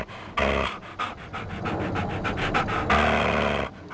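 Rapid, rhythmic animal panting, about six or seven breaths a second, broken by a few longer, steady stretches.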